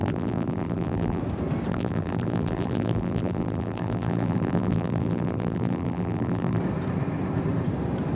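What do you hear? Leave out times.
Truck engine running in the cab as the lorry drives slowly on a wet lane.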